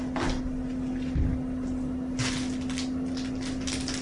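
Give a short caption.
Kittens playing: scattered soft knocks, scuffs and rustles.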